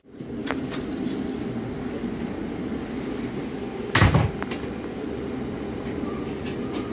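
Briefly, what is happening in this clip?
Class 150 Sprinter diesel multiple unit heard from inside the carriage.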